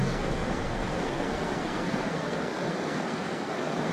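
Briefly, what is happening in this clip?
Rushing mountain stream running fast over rocks, a steady noise of white water.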